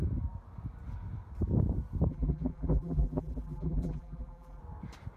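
Wind buffeting the microphone outdoors: an uneven low rumble with irregular thumps, strongest around the middle.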